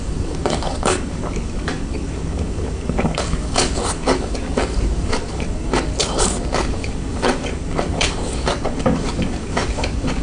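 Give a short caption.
Close-miked eating of chicken masala curry and naan: wet chewing and biting with many sharp mouth clicks and smacks throughout.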